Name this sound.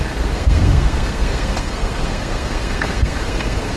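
water splashing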